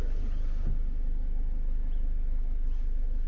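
A vehicle engine idling steadily, a constant low rumble heard from inside the stationary vehicle's cab.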